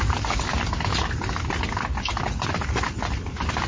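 Irregular light clicks and taps, several a second, over a low steady rumble.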